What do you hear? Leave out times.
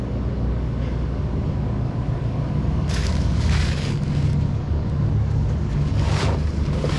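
Dry Cement All rapid-set concrete mix being shaken out of its paper bag into a plastic mixing tub.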